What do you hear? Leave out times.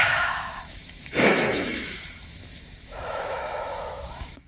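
A person breathing close to the microphone.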